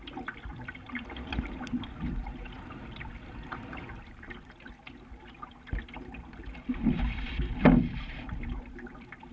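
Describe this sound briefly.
Water sloshing and gurgling along the hull of a sailing dinghy under way, uneven, with louder surges now and then.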